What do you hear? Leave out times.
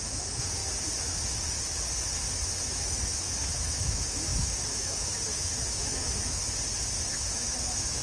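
Steady high insect drone over a low background rumble.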